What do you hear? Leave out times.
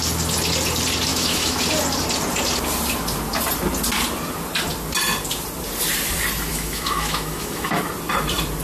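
Steady hiss of food cooking on a stovetop, with scattered clinks and knocks of a utensil against cookware, the sharpest one late on.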